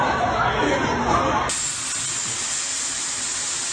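A hot-air hair styler blowing: a steady hiss of air with a faint high whine, cutting in suddenly a little under two seconds in. Before it, voices and chatter echo in a large store.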